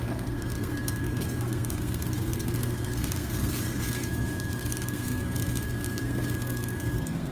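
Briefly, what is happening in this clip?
Oil sizzling steadily in a nonstick frying pan on an electric cooktop as it heats.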